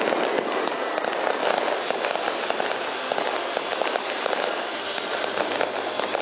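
Aerial fireworks bursting overhead: a dense, rapid run of sharp pops over a steady noisy rumble of explosions.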